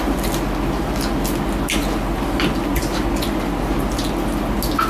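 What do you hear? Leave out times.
Close-up eating sounds from fried chicken and rice eaten by hand: soft chewing with scattered short, wet mouth clicks.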